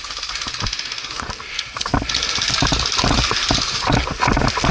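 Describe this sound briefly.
Footsteps of a person running over mossy forest ground.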